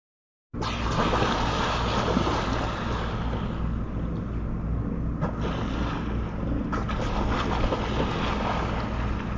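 A boat's engine running with a steady low drone, under water rushing past the hull and wind buffeting the microphone. The sound cuts in suddenly just under a second in.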